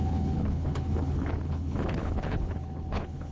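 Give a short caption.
Motorboat engine running at speed, a steady low drone with a thin whine above it, while the boat pushes a wake through open water. Wind buffets the microphone in repeated sudden gusts.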